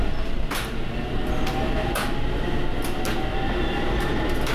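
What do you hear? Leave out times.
Electric train running on the adjacent track, heard from inside a train carriage: a deep rumble with sharp wheel clicks and clacks, and a faint motor whine rising in pitch now and then.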